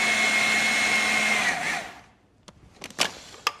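Food processor motor running steadily as it mixes shortcrust pastry dough with cold water, switched off about two seconds in as the dough comes together and spinning down. A few clicks and knocks follow as the lid is taken off the bowl.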